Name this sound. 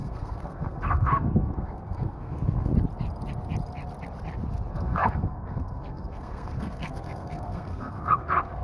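dog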